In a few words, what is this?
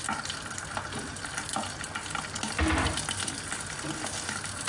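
frying food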